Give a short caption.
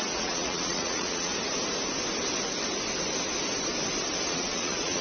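Water pouring over a concrete weir and churning white down its face and into the stream below: a loud, steady rush.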